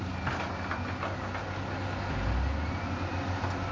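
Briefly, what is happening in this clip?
Heavy diesel construction machine running steadily under load.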